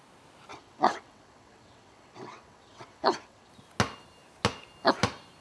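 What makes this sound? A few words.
dog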